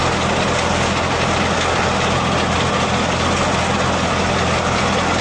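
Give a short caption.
Fiat tractor's diesel engine running steadily while driving a front-mounted reaper binder through standing wheat.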